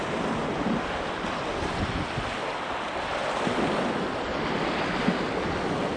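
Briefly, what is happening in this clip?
Whitewater rushing and splashing around a kayak surfing a river wave, picked up close on a boat-mounted action camera with some wind on the microphone.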